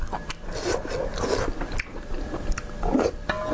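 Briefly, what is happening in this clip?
Close-miked chewing and biting of food from a bowl of spicy soup, a run of irregular mouth clicks and smacks.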